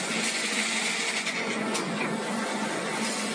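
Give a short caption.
Hydraulic power unit of a 1250-ton scrap metal shear running steadily: a constant motor-and-pump hum with a hiss over it, and a few light clicks.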